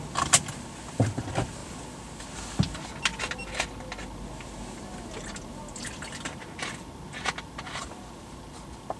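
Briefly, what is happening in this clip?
Scattered light clicks and knocks over a low steady hum, muffled as heard from inside a parked car's cabin.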